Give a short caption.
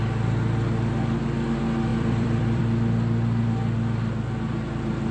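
Toro Z Master 2000 zero-turn mower's 24.5 hp 708cc engine running steadily while mowing grass, heard from the driver's seat.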